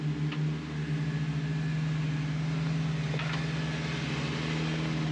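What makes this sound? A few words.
jeep engine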